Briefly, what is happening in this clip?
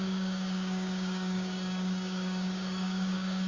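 Makita random orbit sander running at a steady speed with its pad on plywood, a constant motor hum.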